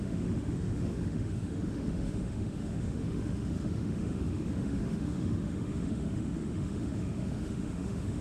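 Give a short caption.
Steady low roar inside the cabin of a Boeing 737-800 during its landing roll, spoilers raised: the CFM56-7B engines and the wheels rumbling on the runway.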